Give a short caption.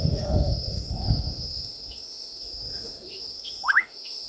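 A steady high-pitched insect chorus with scattered short bird chirps and a couple of rising whistles.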